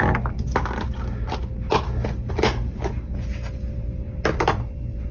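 Clear plastic lid of a worm cup being handled and pressed shut: a series of irregular sharp plastic clicks and crackles, the loudest about one and a half seconds in and again under a second later.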